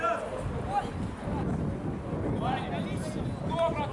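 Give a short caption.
Indistinct shouts and talk from people around a rugby pitch.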